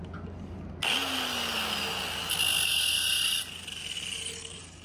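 Electric angle grinder switched on about a second in and grinding the end of a piston ring to open up its end gap. It gets louder for about a second in the middle, then eases off and dies away near the end.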